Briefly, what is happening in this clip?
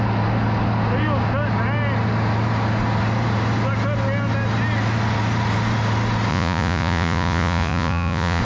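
Disc mower conditioner cutting hay behind a tractor: the spinning cutter discs and conditioning rollers make a loud, steady, noisy din.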